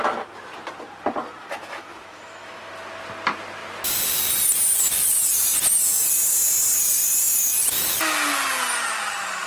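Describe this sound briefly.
Scattered clicks and knocks as a washing-machine motor is handled and fastened into a wooden mount.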